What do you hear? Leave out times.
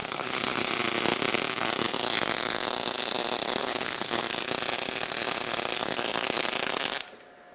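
MIG welding arc crackling steadily as a carriage-driven torch lays a push-technique bead at an exaggerated torch angle.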